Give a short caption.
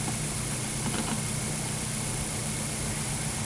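Homemade magnet pulse motor running steadily at speed, a constant even hum with no change in pitch.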